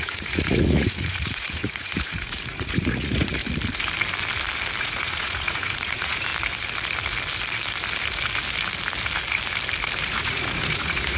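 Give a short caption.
Chicken pieces deep-frying in hot oil in a cast iron wok, a steady crackling sizzle.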